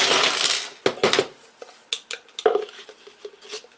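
Small plastic Lego Bionicle pieces tipped out of their plastic canister onto a wooden desk: a dense rattle for about the first second, then a few scattered plastic clicks and knocks, the loudest about two and a half seconds in.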